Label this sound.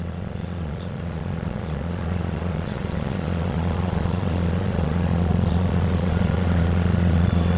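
warning siren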